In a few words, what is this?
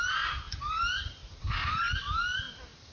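animal call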